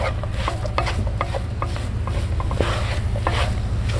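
Wooden spatula stirring and scraping thick cornmeal halwa cooked in ghee around a nonstick wok, in irregular strokes, over a steady low hum.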